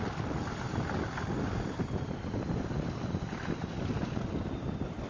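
Diesel locomotive at the head of the train working hard under power, heard from an open carriage window as a steady, loud rumble mixed with rushing air and wheel noise.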